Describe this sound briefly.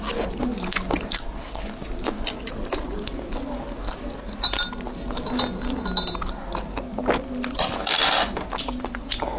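Close-miked chewing of soft bread, with many small wet mouth clicks and smacks.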